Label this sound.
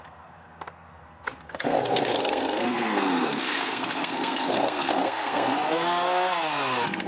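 chainsaw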